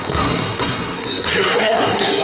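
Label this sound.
basketball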